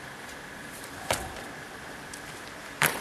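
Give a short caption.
A loud scuffing thud as a person vaults over plastic wheelie bins and lands.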